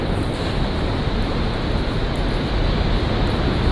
Inside the cave, Sound of the waves, Aboriginal rally venue
Lanyu Township, Taitung County, Taiwan, 29 October 2014, 10:03